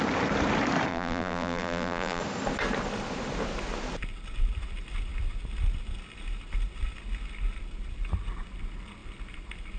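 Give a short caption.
Mountain bike rolling fast down a rough gravel road, heard from a camera mounted on the bike.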